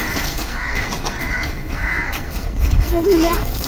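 A crow cawing, about four short harsh caws in the first couple of seconds. A short bit of a child's voice follows about three seconds in.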